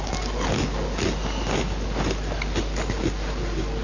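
A person chewing a crunchy chip close to a headset microphone: a row of crisp crunches, the loudest about every half second in the first two seconds, then softer chewing.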